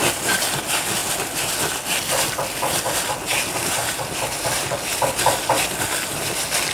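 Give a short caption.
Sliced raw buffalo meat being mixed with its spice, soy sauce and oil marinade in a bowl: faint, irregular soft mixing noises over a steady low background hiss.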